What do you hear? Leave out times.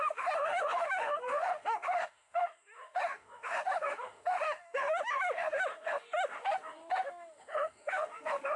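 A pack of hunting dogs barking and yelping without pause, many voices overlapping, baying at quarry hidden in the undergrowth.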